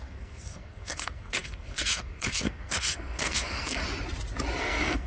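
A deck of oracle cards being shuffled by hand to draw a card: a run of faint taps and flicks about twice a second, then a longer soft rustle near the end.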